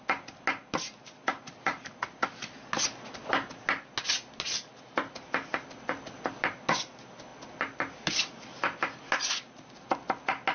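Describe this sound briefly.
Kitchen knife chopping boiled okra finely on a paper-covered wooden cutting board: quick runs of sharp taps with short pauses between. The okra is being minced into a sticky paste.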